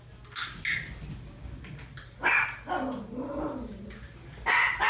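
Miniature Pinscher puppy giving short, sharp barks in separate bursts: a quick pair under a second in, one at about two and a half seconds, and another pair near the end.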